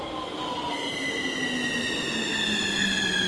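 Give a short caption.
Keikyu electric train pulling in and slowing, its traction motor whine falling steadily in pitch as it brakes, with a growing rumble of wheels on rail.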